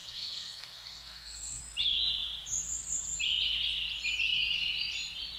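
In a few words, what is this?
birds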